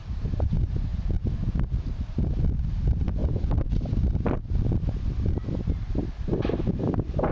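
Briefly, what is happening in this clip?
Wind buffeting the microphone: a loud, gusty low rumble that swells and dips.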